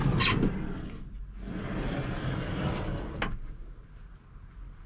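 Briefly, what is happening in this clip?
The hinged door of a panel-van camper body is unlatched with clicks and pushed open with knocks and clunks.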